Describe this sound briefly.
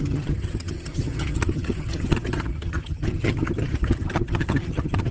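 Mountain bike rolling down a dry dirt singletrack: a steady low rumble of tyres on dirt, with frequent clicks, knocks and rattles from the bike over rough ground.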